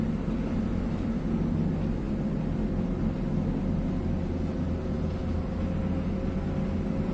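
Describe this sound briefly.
Cabin noise inside a LiAZ 5292.21 low-floor city bus under way: the engine and road noise run steadily at cruising speed, with a thin steady whine above the rumble.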